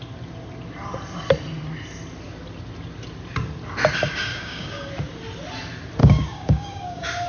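Wooden spoon scooping wet minced garlic out of a plastic jar: scattered knocks, clicks and wet scrapes, the loudest knock about six seconds in.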